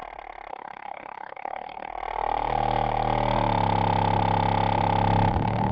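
Tang Band 5-1/4-inch dual-spider subwoofer driven hard on a steady low bass tone at full cone excursion. It makes a harsh, buzzing scratch: the voice coil rubbing, after a failed spider repair with the wrong CA glue. The sound grows much louder about two seconds in and then holds steady.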